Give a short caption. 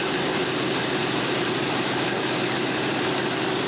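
Boeing B-17 bomber's Wright R-1820 Cyclone nine-cylinder radial engines running steadily with their propellers turning, a loud unbroken drone.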